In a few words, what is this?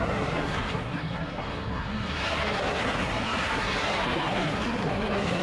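waves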